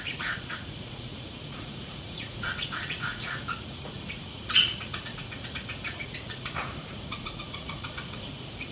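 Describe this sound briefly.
Pacific parrotlet chattering to itself.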